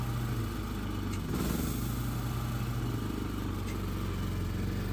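Portable inverter generator engine running in eco mode, its hum stepping up and down a couple of times as the electric pressure washer's power draw changes, over a steady hiss.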